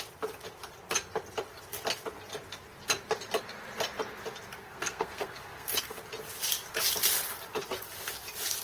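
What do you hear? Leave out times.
Ratchet mechanism of a wooden basket wine press clicking irregularly as the handle is worked back and forth to press grapes.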